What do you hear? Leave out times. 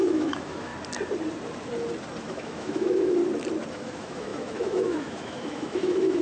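Domestic pigeons cooing.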